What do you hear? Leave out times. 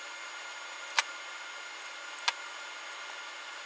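Irregular sharp clicks and snips of hand wire cutters and crimpers as harness wires are cut to length and terminals crimped.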